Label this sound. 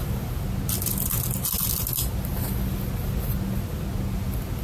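fabric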